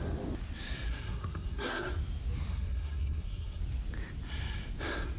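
A hiker breathing hard on an uphill climb, with two strong exhalations about one and a half and five seconds in, over a steady low rumble.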